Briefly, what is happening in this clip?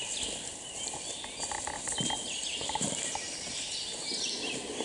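Woodland songbirds chirping and trilling.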